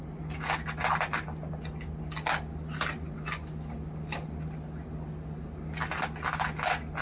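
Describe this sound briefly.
A basenji crunching dry kibble.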